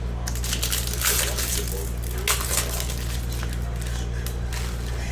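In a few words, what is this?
card pack wrapper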